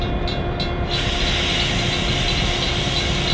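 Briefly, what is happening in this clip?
EMD GP9 diesel-electric locomotive's 567 two-stroke engine running as it pulls tank cars.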